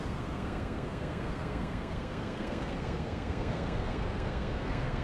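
Steady rush of shallow river water streaming over algae-covered rock, with wind buffeting the microphone. The higher hiss drops away near the end.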